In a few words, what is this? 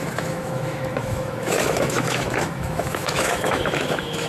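paper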